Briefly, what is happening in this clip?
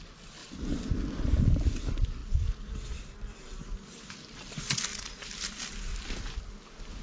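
Wild African honeybees buzzing around their nest hole in an earth bank, stirred up as the nest is opened. There is scraping and rustling in the hole.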